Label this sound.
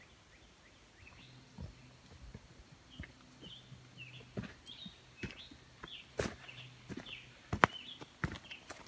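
footsteps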